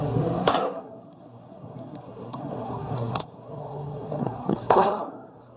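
Gunshots on an indoor range: a loud shot about half a second in and a louder one about four and a half seconds in, with a fainter sharp crack in between. After each shot the steady background drops out and slowly returns.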